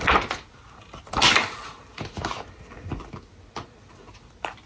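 Paper rustles and soft knocks of a hardcover picture book being handled and put down. Two louder ones near the start and about one and a half seconds in, then a few fainter rustles.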